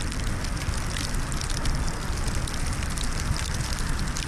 Weimar, Deutschland - nordPunkt
SeaM (Studio fuer elektroakustische Musik) - klangOrte - nordPunkt